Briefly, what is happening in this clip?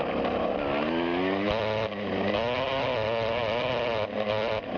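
125cc two-stroke motocross bike engine running hard on a dirt track, its pitch rising and falling again and again as the rider accelerates, shifts and backs off through the corners.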